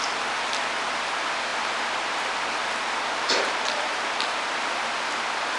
Middlebrook Ave, Staunton, VA, USA - Waiting for a Train
Once a busy station, Staunton is now a whistle stop. Recorded on a somewhat sweltering weekday afternoon about fifteen feet from the tracks and maybe ten times that distance to the Middlebrook Avenue. One can hear the sound of the original station building being renovated for the sake of a new business, traffic on the street, a gentle summer shower and its stillicide dripping from the canopy. In its heyday this was a bustling place. It may bustle again in the future, but for now it is like an eddy somewhat apart from the main stream of life and traffic through downtown, with only a freight train or two each day and six passenger trains each week.